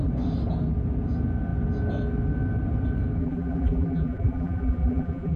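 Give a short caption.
Freight locomotive running at speed, heard from inside the cab: a steady low rumble of wheels on rail with several steady humming machinery tones over it, and scattered sharp clicks and rattles.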